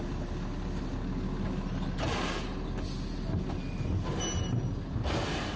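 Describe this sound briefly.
Automated side-loader garbage truck at work.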